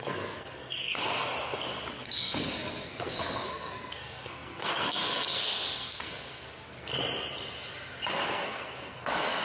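Badminton rally in a large echoing hall: rackets striking the shuttlecock about ten times at irregular intervals, each crack trailed by a long reverberant decay.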